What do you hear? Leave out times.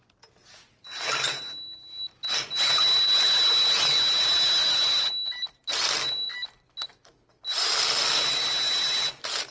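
Cordless drill driving a hole saw through a metal roll-cage tube, run in bursts.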